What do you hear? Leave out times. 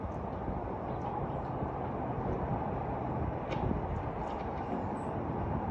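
Steady low rumble of background noise.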